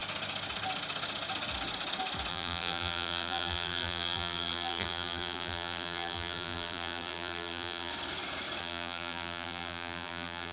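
Tractor's diesel engine running at low revs while it tows a car on a chain, with a steady low knocking throb.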